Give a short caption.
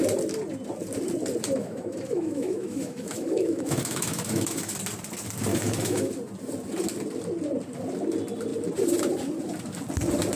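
A flock of Deobandi pigeons cooing continuously over one another, with frequent wing flaps as birds flutter about.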